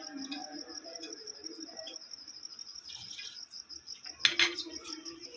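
A cricket chirping steadily in a fast pulsing trill, under the soft sounds of a kitchen knife trimming the crusts off a slice of bread on a glass plate, with one sharp click of the knife against the glass about three-quarters of the way through.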